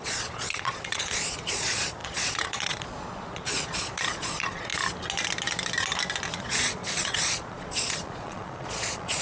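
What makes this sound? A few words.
spray paint can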